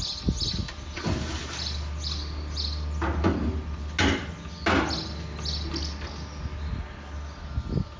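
Outdoor ambience: small birds chirping over a low rumble, with two sharp knocks about two-thirds of a second apart in the middle.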